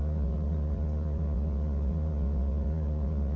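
Steady electrical mains hum: a low drone with several fixed higher tones over it, unchanging, with no other sound standing out.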